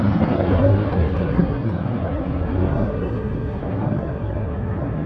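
Steady rushing outdoor noise, like distant traffic or wind on the microphone, easing slightly, with a faint falling tone in the first two seconds.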